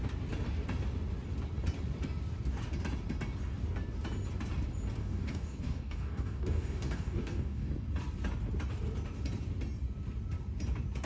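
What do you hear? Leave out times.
Freight train of tank cars and boxcars rolling past at close range: a steady low rumble of steel wheels on rail with frequent clicking and clacking from the wheels over the track.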